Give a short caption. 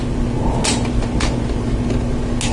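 Plastic LEGO Technic pieces clicking and snapping as pins and beams are pressed together by hand, in irregular single clicks over a steady low hum.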